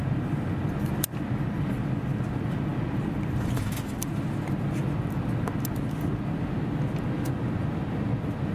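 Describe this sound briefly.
Airbus A350 cabin noise on approach: the steady rush and hum of the Rolls-Royce Trent XWB engines and airflow, heavy in the low range.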